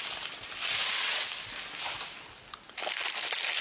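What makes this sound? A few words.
packaging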